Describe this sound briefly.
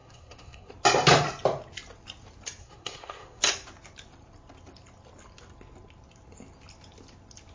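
Wet, sticky sounds of chopsticks mixing jjajangmyeon noodles in black-bean sauce, with small clicks of the chopsticks against the bowl.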